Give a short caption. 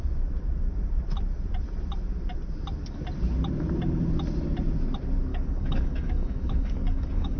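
Inside a pickup truck's cab while driving: a steady low rumble of engine and tyres, with the engine note swelling a few times.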